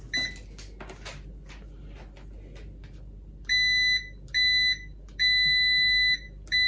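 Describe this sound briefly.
Multimeter continuity beeper sounding as its test probes make contact across a strip of adhesive foil tape, showing that the foil conducts. It gives a high steady beep over and over: a couple of short beeps.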